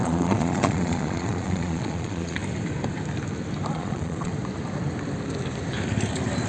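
Motorbike engine running while riding, mixed with a steady rush of wind and road noise on the microphone and a few faint ticks.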